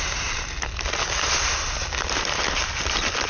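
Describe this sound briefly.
A groundbait packet crinkling and rustling as dry groundbait is poured out of it, with many scattered sharp crackles.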